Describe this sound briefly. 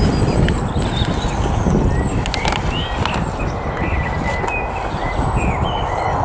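Outdoor ambience: wind buffeting the microphone as an uneven low rumble.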